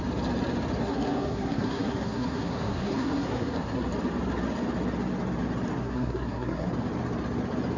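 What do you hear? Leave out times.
Troy-Bilt Bronco riding lawnmower running steadily with its mower deck shredding leaves.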